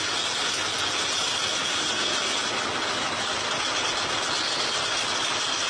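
Steady engine and road noise of a moving vehicle, heard from inside its cabin: a continuous even rumble and hiss with no knocks or crashes.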